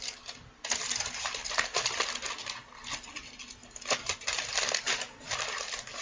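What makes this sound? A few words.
aluminium foil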